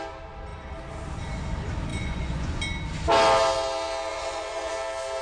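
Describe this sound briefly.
Horn of a freight train led by a CSX GE AC6000CW diesel locomotive, sounded in about six blasts: a long one, a short one.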